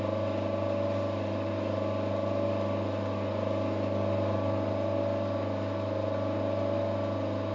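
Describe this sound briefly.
CNC lathe running: steady hum of the spindle drive while a grooving tool cuts into a spinning metal bar.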